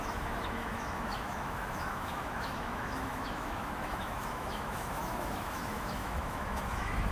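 Outdoor park ambience: a steady wash of background noise with small birds chirping often. It grows louder near the end with a low rumble.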